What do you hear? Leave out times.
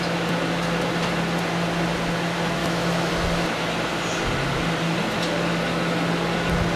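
Steady mechanical hum from a running motor or fan, with a constant low drone and a few faint light clicks.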